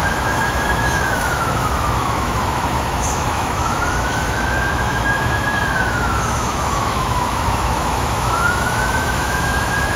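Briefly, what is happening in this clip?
An emergency vehicle's siren wailing: the pitch rises, holds high.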